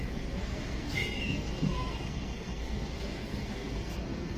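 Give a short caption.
Steady low background rumble of distant traffic.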